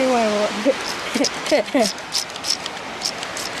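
A child's voice making a long falling whine, then a few short laugh-like sounds, with scattered light clicks and rustles.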